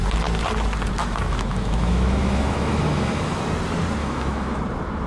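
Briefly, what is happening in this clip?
Car driving.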